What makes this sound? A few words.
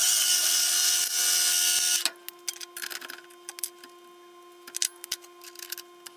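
lathe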